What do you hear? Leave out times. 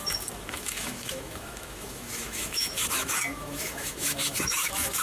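A cleaver slicing raw beef on a wooden chopping block: repeated knife strokes cut through the meat and scrape and tap against the board, coming in uneven clusters.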